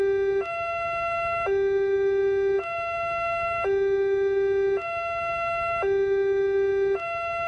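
Indonesian railway level-crossing alarm sounding a steady two-tone hi-lo pattern: a higher and a lower tone alternating evenly, each held about a second.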